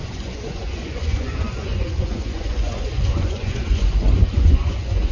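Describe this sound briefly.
Staten Island Ferry under way: a steady, uneven low rumble of engine and wind noise from the moving boat.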